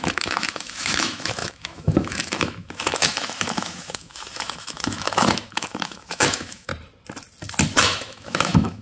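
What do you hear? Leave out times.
Clear packing tape and yellow plastic wrapping being ripped and peeled off a cardboard box in irregular bursts, with the plastic crinkling between tears.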